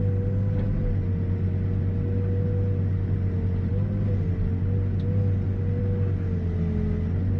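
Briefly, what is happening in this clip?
New Holland backhoe's diesel engine running steadily as the bucket digs a footing trench, heard from inside the cab.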